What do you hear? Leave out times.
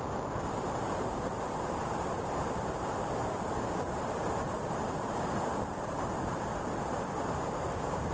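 Rough, storm-driven sea surf breaking against a seafront wall, a loud, steady rushing roar with wind buffeting the microphone.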